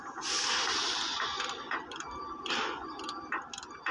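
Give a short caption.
Ratchet wrench clicking as the bolts holding a crane's boom base pin lock cylinder are undone.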